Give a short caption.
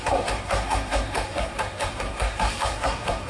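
Chef's knife chopping capers on a wooden cutting board.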